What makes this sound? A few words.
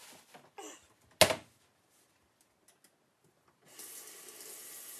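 water tap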